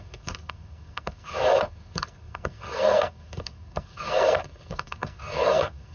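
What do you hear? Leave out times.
A hand-held scoring tool rubbed back and forth over cardstock on a grooved scoring board, pressing it into the grooves row by row to crimp out the crumples.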